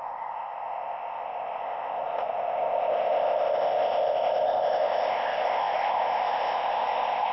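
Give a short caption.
Passenger train coming through the station.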